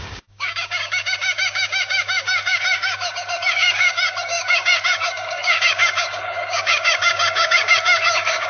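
Rapid, continuous chirping animal calls, about eight to ten a second, starting suddenly about half a second in.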